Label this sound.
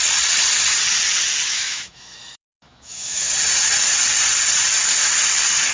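snake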